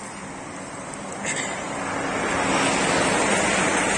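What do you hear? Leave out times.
A vehicle passing on the highway.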